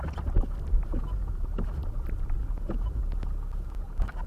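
Car interior noise while driving slowly on packed, rutted snow: a steady low rumble with scattered knocks and a loud thump about half a second in.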